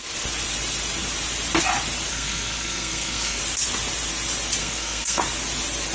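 Light clicks and taps of dishes and kitchen things being handled on a table, about five in all, over a steady background hiss.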